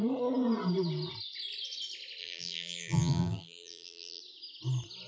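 A lion roaring: one long call that rises and then falls in pitch, followed by two shorter grunts, one about three seconds in and one about four and a half seconds in. Small birds chirp steadily throughout.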